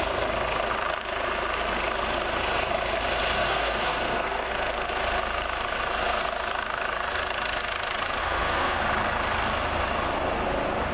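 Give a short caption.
ADAC air-rescue helicopter coming in to land.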